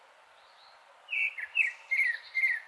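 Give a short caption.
Grey-backed thrush singing.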